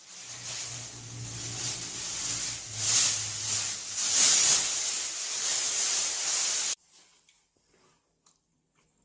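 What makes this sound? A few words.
plastic wrap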